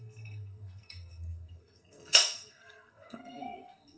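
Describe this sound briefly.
Metal padlocks hanging from the earlobes clicking and clinking as they are handled.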